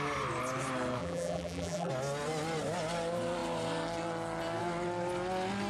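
Rallycross car's engine revving hard under acceleration through a corner, its pitch wavering about halfway through and then climbing near the end.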